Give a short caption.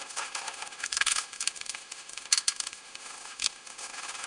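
Steel clamp hardware and parts being handled on a milling machine table, making scattered light metallic clicks and clunks.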